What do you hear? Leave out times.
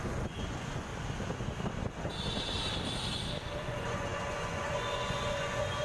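Dense, slow city traffic heard from among the vehicles: a steady low rumble of motorcycle, auto-rickshaw and bus engines with road noise.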